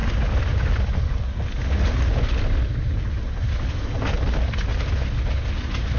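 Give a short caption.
Mountain bike ridden over a dirt singletrack: a steady low rumble of tyres and air on the microphone, with frequent sharp rattles and clicks as the bike jolts over bumps.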